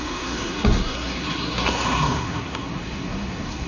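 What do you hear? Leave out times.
A car driving, with a steady low rumble of engine and road noise.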